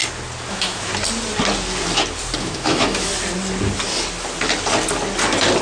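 Scattered, irregular small clicks and taps of pens and pencils on paper and tabletops as people write and draw, over a low steady hum in a quiet room.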